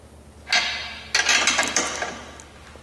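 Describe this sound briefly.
Ratchet wrench clicking in two short runs as U-bolt nuts are tightened on a metal canopy bracket, with a sharp metal knock between them.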